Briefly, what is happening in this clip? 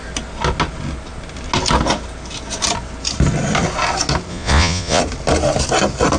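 Plastic Apimaye Pro beehive frame being pried apart with a metal hive tool: a string of irregular sharp clicks and snaps as the clipped-together halves pop open, with light scraping of the tool on the plastic between them.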